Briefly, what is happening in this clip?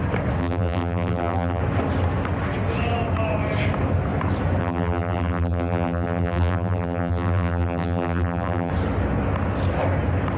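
Steady murmur of a tennis stadium crowd, with scattered faint voices, over a low constant hum.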